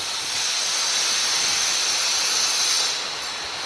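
A pencil scratching on paper while writing, heard as a steady soft hiss with a brief lull in the upper part of the sound near the end.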